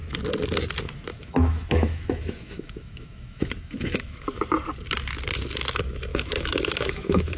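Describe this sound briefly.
Plastic mixing bucket squeezed and flexed by hand, the cured epoxy lining inside cracking and releasing from the walls and bottom.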